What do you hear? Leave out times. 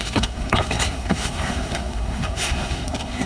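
Scattered light clicks and taps of fingers handling a small card-and-plasticard model building, turning it over a cutting mat to check the roof's alignment.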